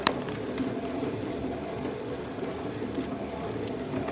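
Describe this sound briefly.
Electric potter's wheel running with a steady hum while a small metal tool scrapes at an upturned clay bowl turning on it.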